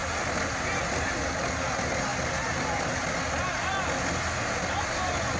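Tractor-driven grain thresher running steadily while dry crop bundles are fed into its drum: a dense, even rush of straw and grain over the New Holland tractor's diesel engine working under load.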